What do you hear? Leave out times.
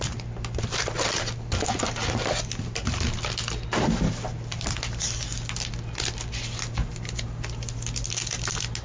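Plastic wrappers of Bowman baseball card packs being torn open and crinkled by hand, with irregular crackles and sharp clicks, along with some cardboard box handling.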